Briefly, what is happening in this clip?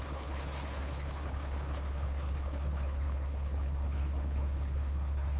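Caterpillar 3126 inline-six turbo diesel in a Freightliner ambulance idling steadily, a constant low hum with no revs.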